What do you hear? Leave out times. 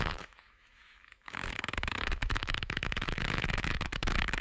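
Leather gloves rubbed and worked against each other right at a binaural microphone, with a dense crackling rustle.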